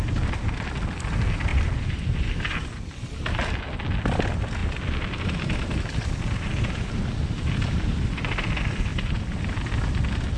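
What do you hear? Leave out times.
Mountain bike ridden fast down a dirt trail: a continuous rumble of wind buffeting the camera microphone and tyres on dirt, with frequent knocks and rattles from the bike over rough ground.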